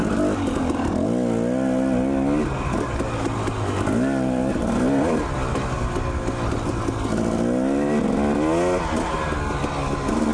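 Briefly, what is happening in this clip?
Dirt bike engine being ridden on single track.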